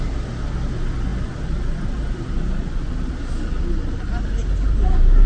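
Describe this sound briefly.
Street traffic at night: a steady low rumble of car engines and tyres.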